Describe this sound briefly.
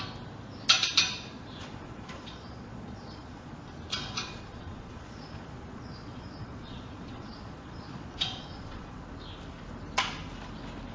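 Hand tools and metal parts clinking and clanking against a workbench as they are picked up and set down: scattered separate knocks at an uneven pace, some in quick clusters.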